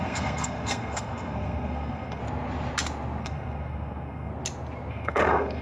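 Small metallic clicks and ticks of a screwdriver screwing a part back into a small-engine carburetor body. A sharper click comes about three seconds in, and a louder clatter follows near the end.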